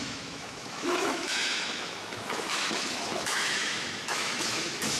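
Hockey play: skates scraping in sharp hissing strokes, about five in a few seconds, each starting suddenly and fading out, among thuds.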